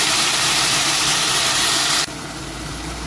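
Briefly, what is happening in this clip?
Cubed beef and chopped onion sizzling in hot oil in a stainless steel pot while being stirred with a spatula. After a few light clicks and one sharp knock.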